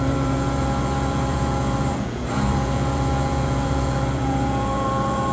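SYIL X7 CNC mill running a cut: a steady machine whine of several held tones over a low hum. The sound dips briefly about two seconds in, then picks up again.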